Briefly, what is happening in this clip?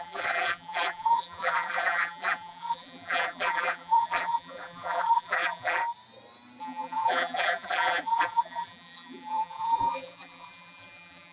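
A small handheld power tool runs with a wavering whine, its pitch sagging and recovering as it bears on the work.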